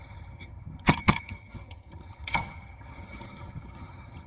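Airsoft gun firing: two sharp shots a fifth of a second apart about a second in, then a softer third shot about a second and a half later.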